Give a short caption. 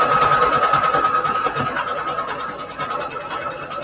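Brother sewing machine running a decorative scalloped stitch through fabric and an index card, its motor whine rising as it starts.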